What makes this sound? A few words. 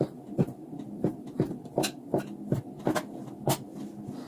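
knife chopping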